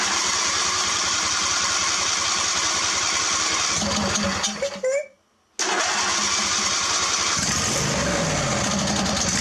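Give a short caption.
Briggs & Stratton 24 hp V-twin lawn tractor engine running loudly, its speed wavering up and down, now that fuel reaches the carburetor through a replacement fuel pump.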